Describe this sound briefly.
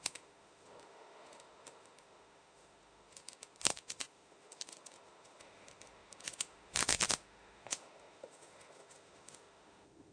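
3D-printed plastic jack parts being handled and fitted together by hand: irregular light clicks and snaps.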